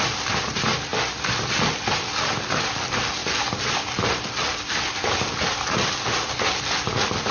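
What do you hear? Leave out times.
Marinated chicken pieces being tossed, pressed and patted by plastic-gloved hands in dry seasoned flour in a plastic basin.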